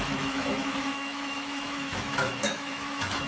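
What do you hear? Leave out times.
Countertop blender running steadily.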